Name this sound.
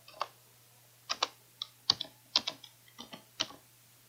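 computer keyboard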